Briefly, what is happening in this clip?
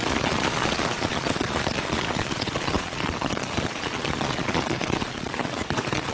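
Rain falling on a tent's fabric, heard from inside the tent.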